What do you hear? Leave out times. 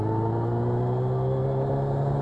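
Suzuki Hayabusa's inline-four engine heard from the rider's seat.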